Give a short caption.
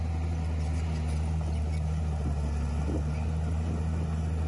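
Heavy diesel engine of a Komatsu D51 bulldozer running hard while it works soil, its pitch rising and falling with the load.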